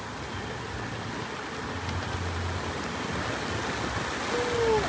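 Steady rushing hiss from a stainless crawfish boiler at the boil over its propane burner, mixed with falling rain. A short falling tone sounds about four and a half seconds in.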